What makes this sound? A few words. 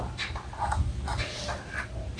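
cardboard handling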